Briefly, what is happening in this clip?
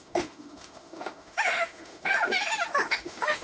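Pneumatic brad nailer firing sharp shots while beadboard is nailed to a cabinet end panel.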